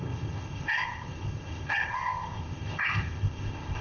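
Domestic cat meowing three times, about a second apart, over a steady low hum.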